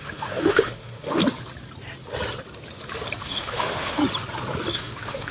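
Water trickling and dribbling, with a few small splashes, as a bamboo-rimmed hand scoop net is worked through shallow water and lifted out dripping.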